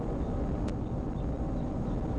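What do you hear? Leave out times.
Loud, steady rumbling wind noise on an outdoor nest-camera microphone.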